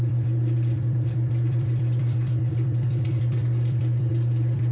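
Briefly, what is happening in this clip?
Reef aquarium's pumps and filtration running: a steady low hum with a fainter, higher hum above it.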